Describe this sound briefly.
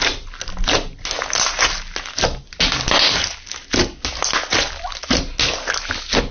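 Hands squeezing, stretching and poking a large blob of clear slime with gold glitter mixed in: an irregular run of sticky squelches, crackles and sharp pops as trapped air bursts through the slime.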